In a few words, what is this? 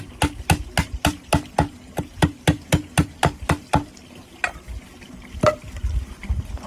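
machete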